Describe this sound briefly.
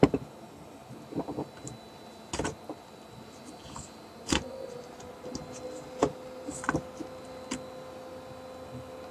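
Scattered small clicks and taps of fingers handling the opened iPod Color's plastic and metal parts.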